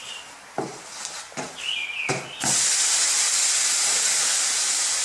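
Hot clothes iron pressed onto a wet cloth laid over dented wood: the water flashes to steam with a sudden loud hiss about two and a half seconds in, fading slowly. The steam swells the crushed wood fibres to lift the dent. A few light knocks come before it.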